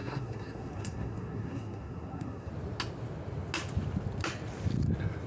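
About five sharp, irregularly spaced knocks, with a duller low thump near the end.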